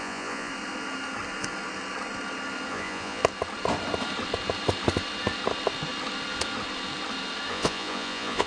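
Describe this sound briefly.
Anet A8 3D printer's stepper motors whining in level tones that jump from pitch to pitch as the print head moves, printing a PETG calibration square.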